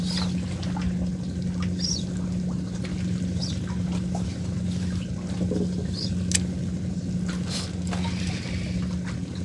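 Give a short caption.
A steady low engine hum runs throughout, with scattered light clicks and a few short high squeaks from a spinning rod and reel being handled.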